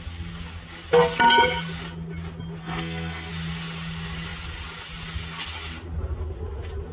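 Oxy-fuel cutting torch cutting a steel pipe: under a steady low hum, a loud hiss comes on about a second in with a sharp start and a brief whistle, drops out for a moment, then hisses on and cuts off a little past the middle.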